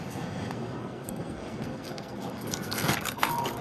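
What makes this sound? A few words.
plastic packaging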